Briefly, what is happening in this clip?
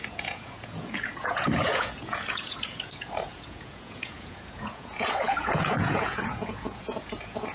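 Canoe paddling on calm canal water: a double-bladed paddle dips on alternate sides, giving irregular splashes and drips.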